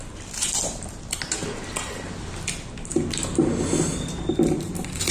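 Close-up eating sounds: chewing of deep-fried puri with short crisp crackles, then wet squishing about three seconds in as fingers scoop up soft potato curry.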